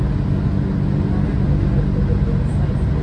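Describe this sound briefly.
Steady running rumble of a moving tram, with an even low motor hum and no change in speed.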